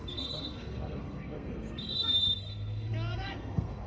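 Two short, high whistle blasts, one near the start and one about halfway, over spectators' voices.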